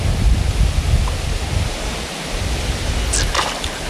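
Low, uneven rumbling microphone noise, with a couple of brief sharp clicks near the end.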